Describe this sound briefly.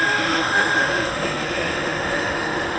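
Electric drivetrain of a 1/10-scale Boom Racing BRX02 RC crawler, its Hobbywing Fusion brushless motor and gears giving a steady whine that swells and eases gently with the throttle as it drives.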